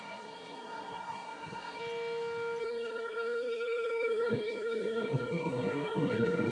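Outdoor tornado warning sirens sounding one steady tone that grows slowly louder. A short burst of low rushing noise comes through near the end.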